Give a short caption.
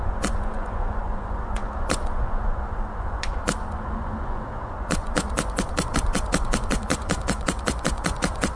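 Wolverine MTW HPA airsoft rifle with an Inferno Gen 2 engine, run at 100 PSI, firing.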